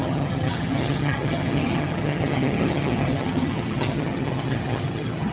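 Busy market ambience: scattered voices over a steady low hum, with a couple of short knocks about half a second in.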